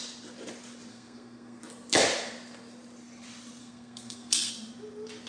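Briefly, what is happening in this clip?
Packing tape on a cardboard shipping box being slit with a small blade.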